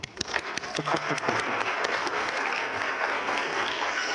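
Audience applauding. It starts with a few separate claps and within about a second fills out into steady applause, with a few voices mixed in.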